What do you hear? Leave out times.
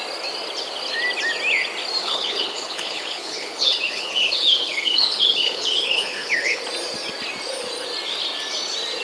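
Several birds chirping and trilling in quick, overlapping calls over a steady high insect drone.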